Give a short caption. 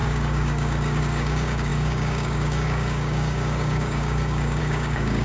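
Dirty Hand Tools hydraulic log splitter's small gas engine running steadily while splitting firewood, with two short knocks from the wood under the ram.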